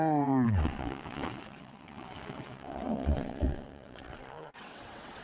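A loud, long drawn-out voice call, held on one pitch and then dropping off about half a second in, followed by river water splashing and sloshing as a large dog goes in and swims.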